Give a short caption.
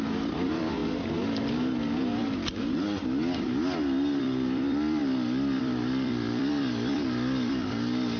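Dirt bike engine revving up and down while being ridden off-road.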